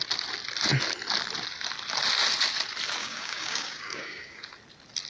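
Dry leaves, grass and bracken crackling and rustling as a hand works a porcino mushroom loose from the forest floor and pulls it up. The rustling dies away about four seconds in, and a single click follows near the end.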